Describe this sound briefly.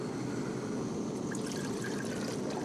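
Water trickling and pouring from a glass measuring cup.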